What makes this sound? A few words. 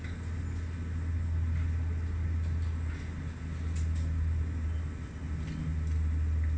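engine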